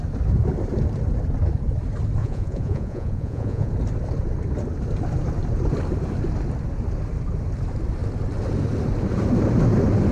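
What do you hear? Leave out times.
Wind buffeting the microphone in a steady low rumble, with sea waves washing against the rocks below and swelling louder a few times.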